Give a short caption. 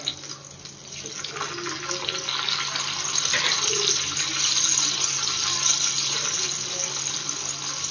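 Water running from a tap into a sink as a steady hiss.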